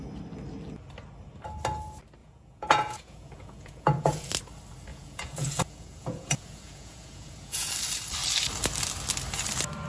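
Kitchen cooking sounds: a string of sharp clinks and knocks of utensils against dishes and pans, then a hiss lasting about two seconds near the end.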